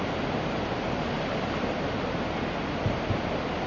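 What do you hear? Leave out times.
Floodwater rushing past: a steady, even noise of fast-flowing water.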